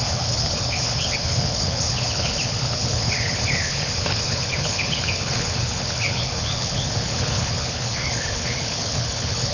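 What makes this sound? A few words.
insects and birds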